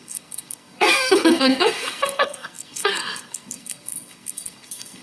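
Guinea pig chewing a celery stalk, with many small crisp crunches. About half a second in, a louder voice-like call of about two seconds rises over it.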